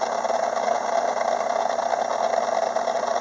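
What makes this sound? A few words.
metal lathe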